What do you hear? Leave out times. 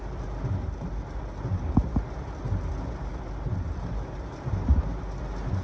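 Heavy thunderstorm rain and strong gusty wind heard from inside a car: a steady low rumble with frequent short, irregular thumps as gusts buffet the car.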